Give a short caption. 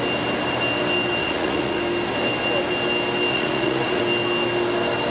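Heavy machinery running steadily: a continuous low drone with a thin, steady high whine over it.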